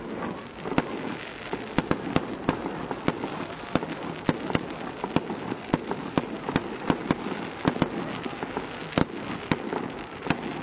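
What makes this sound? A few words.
fireworks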